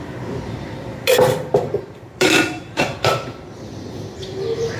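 Stainless steel milk can and its lid clanking: about five sharp metallic knocks with a brief ring, bunched between about one and three and a half seconds in.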